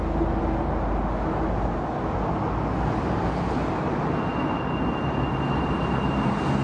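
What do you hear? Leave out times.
Steady hum and rush of an Alstom NS-16 metro train standing at the platform, its air-conditioning running, over steady traffic noise.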